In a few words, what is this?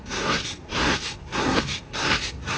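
marker pen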